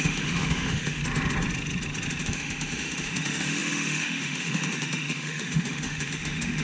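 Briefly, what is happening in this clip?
Off-road vehicle engine pulling in low gear.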